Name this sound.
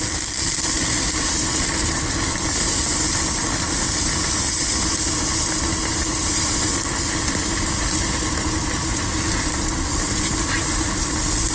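cooking pot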